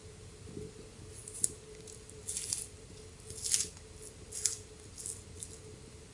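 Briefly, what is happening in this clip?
Orange segments being peeled away from their rind by hand: several short, soft tearing and squelching sounds, each a separate pull.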